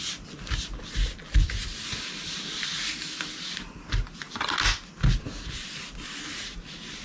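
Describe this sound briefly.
Card stock being pressed and rubbed flat by hand on a cutting mat to bond it onto adhesive foam squares: paper rustling and sliding.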